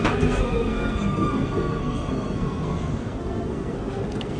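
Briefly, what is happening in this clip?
Underground train's traction motors whining down in pitch as it brakes into a station.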